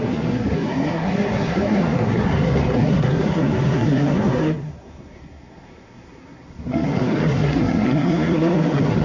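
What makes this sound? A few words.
propane burner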